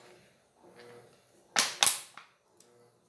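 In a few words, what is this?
plastic cup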